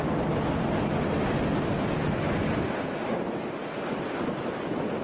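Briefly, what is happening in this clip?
Steady rushing roar of an Airbus A350-900 airliner's Rolls-Royce Trent XWB jet engines on final approach, mixed with wind on the microphone.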